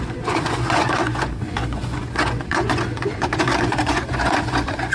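Hot Wheels blister packs, cardboard and plastic, clacking against each other and their peg hooks as a hand flips through them: a run of light, irregular clicks.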